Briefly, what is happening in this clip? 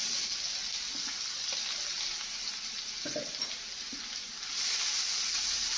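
Finely chopped onions sizzling in hot ghee and oil in a nonstick kadai, stirred with a silicone spatula.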